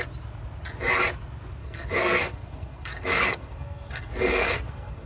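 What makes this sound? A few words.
file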